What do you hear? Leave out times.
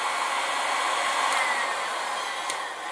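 Electric heat gun running, a steady blowing rush with a fan whine, aimed at heat-shrink tubing over a soldered wire joint.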